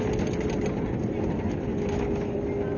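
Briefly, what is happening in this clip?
Airliner cabin noise during the landing roll-out: a steady rush of jet engines and airflow with a humming tone that slowly drops in pitch.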